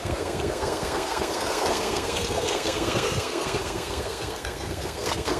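Small sea waves lapping and splashing against shoreline rocks, with a few sharper splashes about five seconds in.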